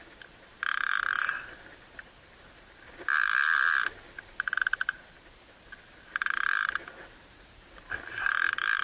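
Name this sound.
fishing reel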